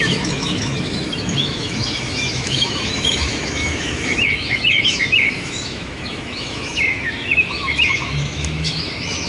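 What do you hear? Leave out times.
Many small birds chirping and calling continuously.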